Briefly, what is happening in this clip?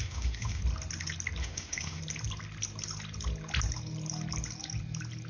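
Bamboo water fountain: thin streams of water pour from bamboo spouts into water-filled bamboo cups, a continuous trickling and splashing.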